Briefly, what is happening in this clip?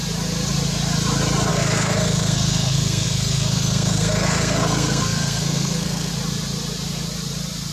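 A motor vehicle passing by over a steady low hum.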